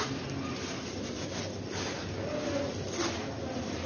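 Clumps of dry, fine sandy dirt crushed and crumbled by hand, grains pouring and rustling over loose dry sand. Three sharper crunches stand out: near the start, about two seconds in, and just past three seconds.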